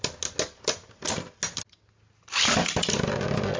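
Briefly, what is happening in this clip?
Beyblade Burst Cho-Z spinning tops, Z Achilles and Archer Hercules, whirring on a plastic stadium floor with rapid sharp clicks as they clash.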